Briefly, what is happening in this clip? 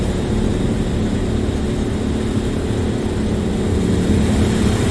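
Belanger Saber touch-free car wash running a pre-soak pass, heard from inside the car: a loud, steady rumble of the machine and its spray on the roof and glass.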